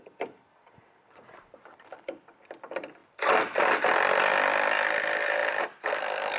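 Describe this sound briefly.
Cordless impact wrench driving 3-inch lag screws through the steel crank bracket into the wall.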